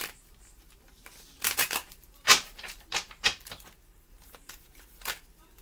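A tarot deck being shuffled by hand: a string of sharp card slaps and snaps at irregular intervals, the loudest about two and a half seconds in.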